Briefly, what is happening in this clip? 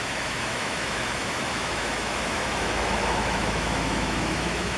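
Water spilling over a low river dam and rushing through rocky rapids below, a steady even rush of falling water.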